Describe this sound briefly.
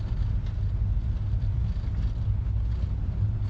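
Old SUV driving, heard inside the cabin: a steady low engine and road rumble with faint rattles.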